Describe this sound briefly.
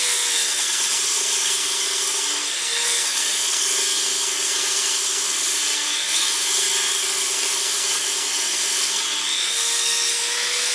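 Benchtop table saw running continuously while ripping wooden boards. Its whine drops in pitch each time the blade is loaded in the cut and climbs back between passes, several times over.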